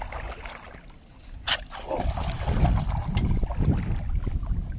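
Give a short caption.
Feet splashing and sloshing through shallow, muddy water, with wind buffeting the microphone.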